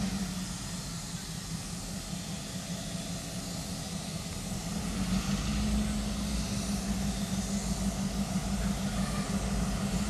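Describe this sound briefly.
Diesel freight locomotives idling with a steady drone.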